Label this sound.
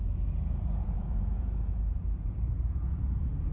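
car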